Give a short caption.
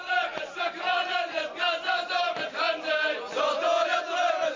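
A line of men chanting loudly together in unison, their voices rising and falling in a repeated phrase. Short sharp beats run through the chant.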